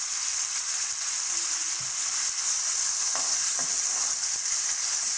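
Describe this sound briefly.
Sliced bitter gourd frying in hot oil in a metal wok: a steady sizzle, with a few light scrapes of a slotted spoon stirring the pieces.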